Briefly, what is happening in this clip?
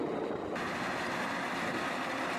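Kubota DC-105X combine harvester running while it harvests rice, a steady engine and machinery drone.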